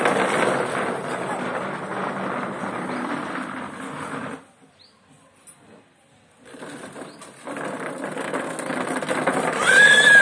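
A plastic chair's legs scraping and grinding across a concrete floor as it is pushed along, stopping for about two seconds midway and then starting again. Near the end there is a short high squeal.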